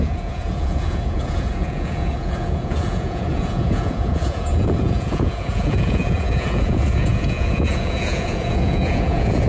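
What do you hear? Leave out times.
Slow-moving train with a Southern Pacific EMD SD7 diesel locomotive passing close by: the engine's low rumble and wheels knocking over rail joints.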